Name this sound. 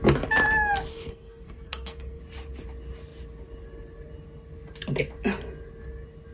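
cat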